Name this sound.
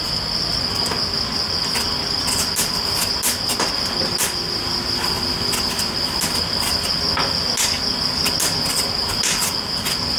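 crickets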